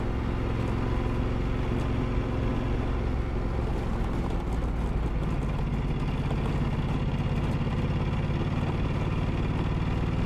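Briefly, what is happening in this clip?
Ducati Multistrada motorcycle engine running steadily while riding at moderate speed on a gravel road. Its pitch shifts only slightly over a constant rush of wind and road noise.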